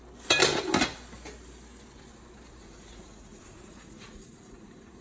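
Metal cookware clattering: a quick cluster of clanks about half a second in, then a couple of fainter knocks, over a steady low kitchen background.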